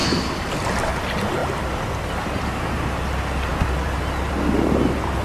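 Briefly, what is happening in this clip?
Boat ambience: a steady low engine rumble with wind and water.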